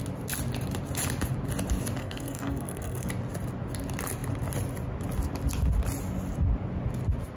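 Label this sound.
foil wrapper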